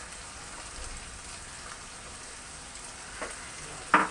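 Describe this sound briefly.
Mola carplet fish and potato strips frying in mustard oil in a nonstick kadai, with a faint, steady sizzle.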